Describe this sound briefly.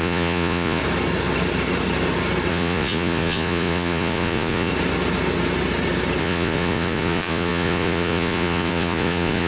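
Engine of the machine screwing a helical pier into the ground, running steadily at an even speed.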